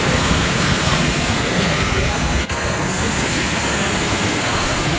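Jet aircraft engines running: a steady, loud rushing noise, broken by a brief drop about two and a half seconds in.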